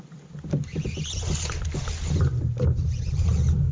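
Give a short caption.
Kayak knocking and rumbling close to the microphone as it moves against a metal dock, with many small knocks and two short bursts of hiss.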